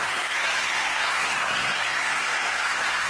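Audience applauding, a steady even clapping from a full house.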